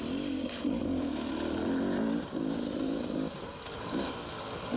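Dirt bike engine revving up and down under the rider's throttle as it is ridden around a track, its pitch rising and falling and easing off briefly a few times.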